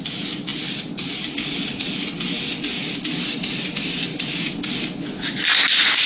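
Aerosol spray paint can hissing in short spurts, about three a second. About five and a half seconds in, it gives way to a louder, rapid rattling as the can is shaken, its mixing ball clacking inside.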